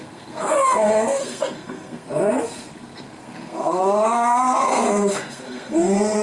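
West Highland white terrier whining in a string of short pitched cries, then two long whines that rise and fall in pitch in the second half.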